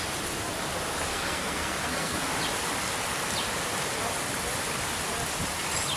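Shallow stream running over its bed, a steady rush of water, with a few faint high chirps.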